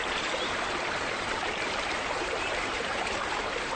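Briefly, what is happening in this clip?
Steady rushing of a flowing stream, like a nature-sound background track. A few brief wavering higher calls rise over it now and then.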